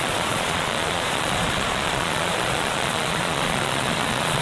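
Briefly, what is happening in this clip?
Heavy rain pouring steadily, driven by strong wind.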